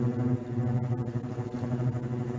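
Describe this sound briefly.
Ultrasonic cleaning tank running with water flowing through it: a steady low hum over the rush of churning water.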